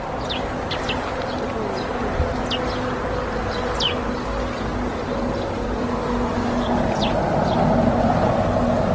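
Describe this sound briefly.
Outdoor countryside ambience: a steady low hum or buzz, with short high chirps of small birds scattered throughout.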